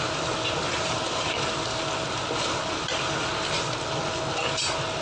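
Chicken wings and potatoes sizzling in adobo sauce in a wok while a wooden spatula stirs them, with a steady frying hiss and a few sharp knocks of the spatula against the pan, the loudest about three seconds in.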